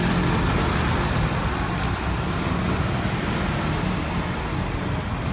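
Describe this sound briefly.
Street traffic rumble.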